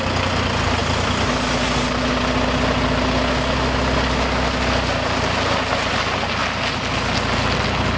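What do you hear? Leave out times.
Volvo truck tractor's diesel engine running steadily.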